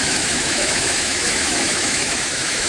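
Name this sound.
running water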